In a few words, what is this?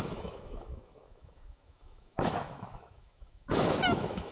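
firework cake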